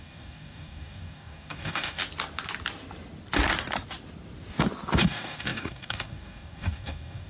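Clear plastic candy packaging crinkling and rustling as it is handled, in a series of short crackly bursts, the loudest about three and a half seconds in.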